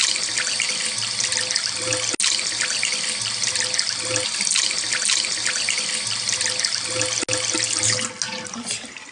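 Bathroom sink tap running, a stream of water splashing steadily into the basin; the flow dies down in the last second or so.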